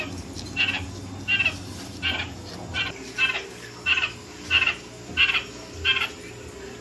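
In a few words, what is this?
quail chick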